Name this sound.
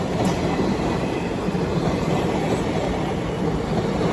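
train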